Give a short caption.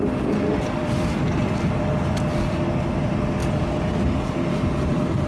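Steady airport apron machine noise around a parked Boeing 737-800: a continuous rumble with a steady humming tone, from the aircraft and its ground equipment.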